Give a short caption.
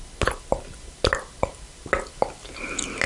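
Close-miked ASMR mouth sounds.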